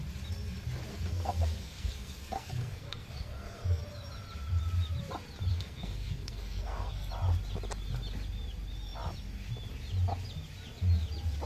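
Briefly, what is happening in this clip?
Chickens clucking now and then in the background, with small birds chirping high up, over frequent low rumbling bumps.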